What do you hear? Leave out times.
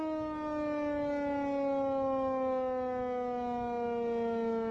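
Federal Signal 508 rotating electromechanical tornado siren sounding its steady alert tone, held at one pitch.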